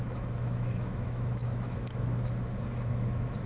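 Steady low electrical hum over background hiss from the recording setup, with a few faint clicks.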